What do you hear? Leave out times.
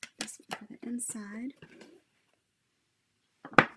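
Plastic clicks and clatter from handling a clear-stamp case and its stamps.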